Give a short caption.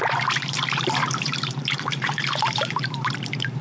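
Shallow muddy pond water splashing and sloshing around wading legs and a bamboo fish spear.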